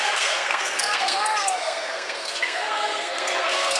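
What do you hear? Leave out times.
Basketball game in a gym: the ball bouncing on the hardwood court, with many overlapping voices of players and spectators calling out. The sound echoes through the large hall.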